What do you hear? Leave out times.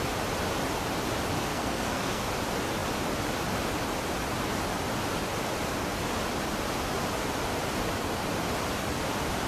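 Waterfall: a steady, unbroken rush of falling water with no change in level.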